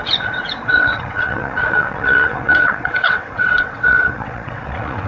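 Bird calls: one short note at a steady pitch repeated evenly about two or three times a second, stopping near the end, with a few quick falling chirps a little past the middle.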